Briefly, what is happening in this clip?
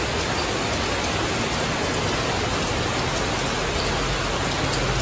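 Steady rain falling on rainforest foliage.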